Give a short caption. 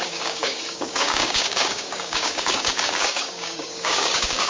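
Bissell upright vacuum cleaner running over carpet, sucking up crunchy debris with many sharp crackles and clicks over its steady motor whine.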